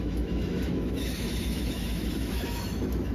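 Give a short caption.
A train rolling by, its railcars clattering over the track. The sound grows steadily louder as two EMD GP40-type diesel locomotives trailing the train, a GP40WH-2 and a GP40-2LW, draw near and pass close, with their engines rumbling and wheels squealing on the curve.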